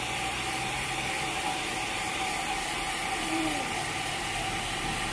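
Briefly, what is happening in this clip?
Steady mechanical hum with a constant whine.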